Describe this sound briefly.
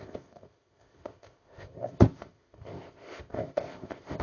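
Scissors cutting into the packing tape and cardboard of a shipping box: irregular scraping and rustling.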